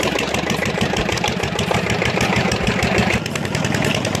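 Diesel engine running steadily with a rapid, even beat.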